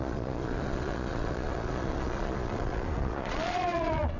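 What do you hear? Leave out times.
Yamaha motorcycle at speed, about 100 km/h in fifth gear, engine running under a steady rush of wind noise.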